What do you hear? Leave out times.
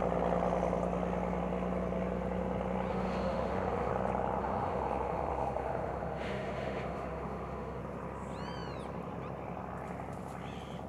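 A steady engine hum, like a motor vehicle, that slowly fades away.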